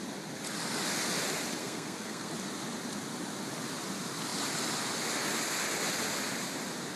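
Ocean surf washing up a sandy beach: a steady rush of breaking waves that swells twice, about a second in and again around five and a half seconds in, as waves run up the sand.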